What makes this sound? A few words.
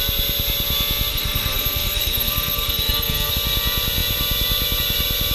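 quadcopter motors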